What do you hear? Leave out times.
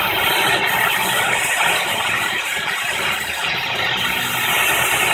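Oxy-fuel torch flame hissing steadily as it heats the hub flange of a rusted-on rear brake rotor to free it.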